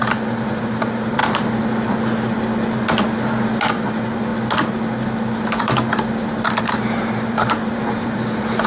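Computer keyboard keys tapped one at a time as a password is typed: about ten slow, irregularly spaced keystrokes. A faint steady hum runs underneath.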